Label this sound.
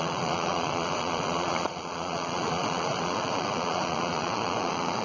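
stream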